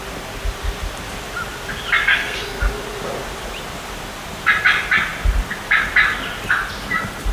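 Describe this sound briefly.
Wild turkey calling.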